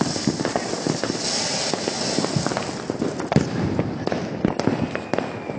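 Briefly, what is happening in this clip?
Ground fountain firework (flowerpot) hissing and crackling as it sprays sparks.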